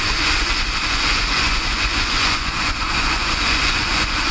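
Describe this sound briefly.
Flying Fox XXL zipline trolley running fast along the steel cable, a loud, steady whirring whine, with wind rushing over the microphone underneath.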